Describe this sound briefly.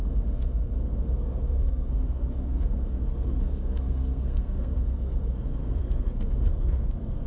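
Steady low rumble of a vehicle driving, engine and road noise heard from inside the cabin, with scattered light clicks and rattles.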